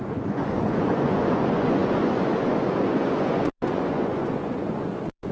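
Wind rushing over the camcorder microphone, a steady loud noise with no clear rhythm, broken by two brief drops to silence late on.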